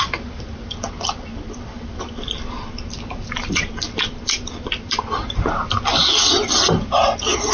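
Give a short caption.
Close-up mouth sounds of a man eating yam fufu with egusi soup by hand: wet chewing with frequent sharp lip smacks.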